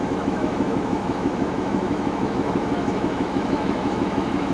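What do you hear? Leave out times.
Darjeeling Himalayan Railway narrow-gauge diesel locomotive's engine running steadily with a fast, even throb.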